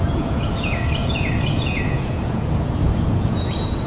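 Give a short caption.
Birdsong over a low steady background rumble.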